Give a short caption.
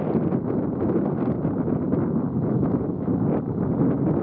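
Wind blowing across the camera microphone: a steady, loud, rushing buffet with no clear tone in it.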